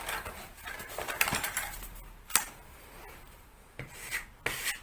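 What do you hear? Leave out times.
A small filler knife scraping and spreading filler across a cracked plaster wall.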